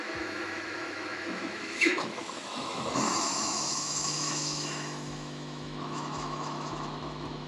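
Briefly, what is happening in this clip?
Siemens EQ500 fully automatic espresso machine running through a latte macchiato.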